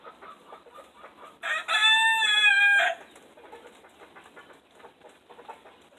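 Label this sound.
rooster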